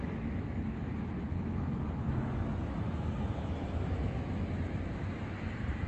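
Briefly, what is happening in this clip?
Road traffic.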